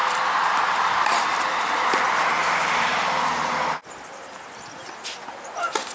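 Tennis ball struck by a racket during a rally: one sharp hit about a second in and another near the end, over a steady hiss that cuts off suddenly partway through.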